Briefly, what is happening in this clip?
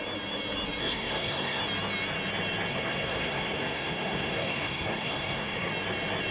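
Samsung 7 kg washing machine's brushed motor running on freshly replaced carbon brushes, turning the drum through its belt and pulley. It makes a steady whine and hum that wavers slightly in pitch.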